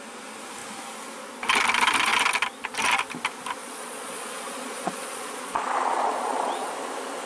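A honeybee swarm buzzing steadily around the hives. About one and a half seconds in there is a loud rush, then a few sharp knocks, as a plastic bucket of swarm bees is tipped out and tapped against an open hive box to hive the swarm. A softer rustle follows about five and a half seconds in.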